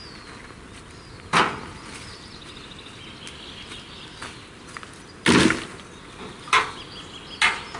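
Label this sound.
metal clunks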